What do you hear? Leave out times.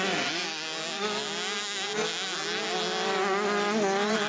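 Several motocross bikes racing together, their engines revving up and down and overlapping as the riders work the throttle around the track.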